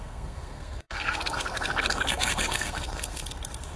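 A pig farting while sitting in a muddy water hole, the gas bubbling up through the water in a rapid wet sputter. It starts about a second in and lasts around two seconds.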